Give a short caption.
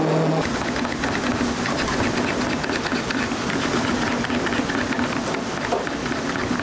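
Hand-held immersion blender motor running as it purées whole peeled tomatoes into sauce.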